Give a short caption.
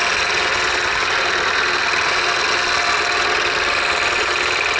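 Milling machine spindle running steadily while an end mill takes the last light finishing pass around a radius in aluminum, the workpiece fed round by a stepper-motor-driven rotary table. A steady machine hum with a few held tones, unchanging throughout.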